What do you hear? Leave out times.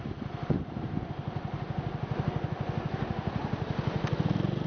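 Motorcycle engine running at low speed in slow, stop-and-go traffic, its firing pulses rapid and even.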